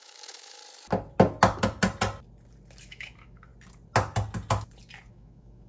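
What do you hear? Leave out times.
Kitchen knife chopping onion and bell pepper scraps on a wooden cutting board: quick, irregular knocks in runs with short pauses between.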